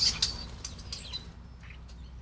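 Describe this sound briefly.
European starlings calling.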